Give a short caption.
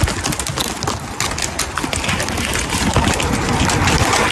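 Dry twigs snapping and branches scraping and rustling as the way is pushed through a dense tangle of thin branches.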